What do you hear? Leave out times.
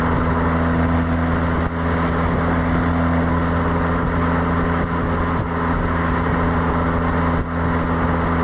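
Fiat Abarth 595's 1.4-litre turbocharged four-cylinder exhaust droning steadily at motorway cruise.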